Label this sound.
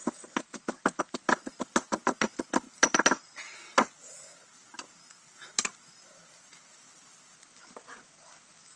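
food preparation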